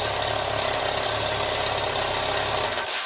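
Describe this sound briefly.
2001 BMW K1200RS inline-four engine idling steadily at about 1,000 rpm.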